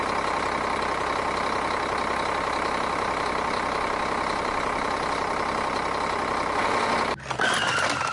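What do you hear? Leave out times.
Steady, unchanging truck engine idling sound.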